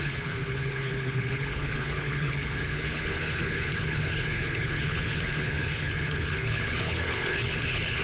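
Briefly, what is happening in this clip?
Snowmobile engine running steadily under the rider, heard on board.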